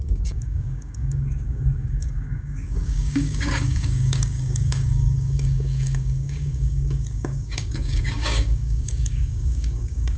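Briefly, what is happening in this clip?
Open wood fire crackling with sharp pops, and eggplants and tomatoes on metal skewers sizzling as they roast and char in the flames.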